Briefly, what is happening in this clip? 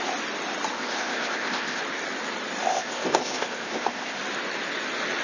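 Small waves lapping against a paddleboard on calm sea, a steady soft wash of water.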